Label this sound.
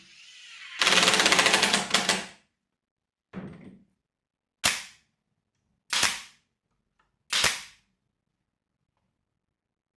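power tools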